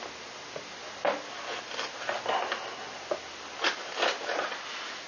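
Thin plastic wastebasket lid being cut through with a utility knife and the round cut-out worked free: faint scraping with scattered sharp plastic clicks and snaps, the loudest about a second in and two more close together near the end.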